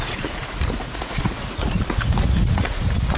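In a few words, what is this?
wind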